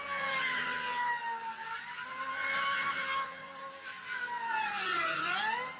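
Lamborghini Aventador V12 held at high revs while drifting in circles, with the rear tyres screeching as they spin. The revs sag and climb back about five seconds in, and the sound drops out abruptly just before the end.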